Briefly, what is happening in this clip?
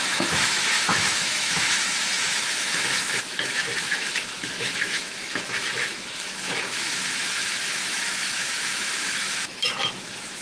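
Tofu and sliced green onions frying in a pan.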